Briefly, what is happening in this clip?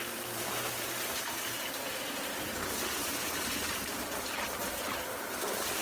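Dyson upright vacuum cleaner running with a steady motor whine as it sucks up a pile of coarse debris from the carpet.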